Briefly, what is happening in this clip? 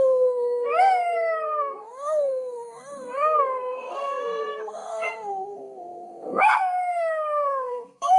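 A Chihuahua mix dog howling along with a man who is howling with it. Long howls slide slowly down in pitch and are broken by short, sharp cries that leap up and fall away, with a few brief pauses for breath.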